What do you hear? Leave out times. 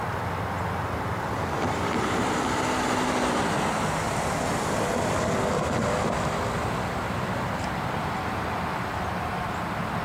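CSX EMD SD70AC diesel locomotive approaching slowly, its diesel engine running steadily with a low rumble.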